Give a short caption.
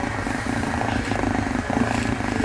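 Grey-and-white kitten purring steadily as it is stroked, with a couple of faint clicks.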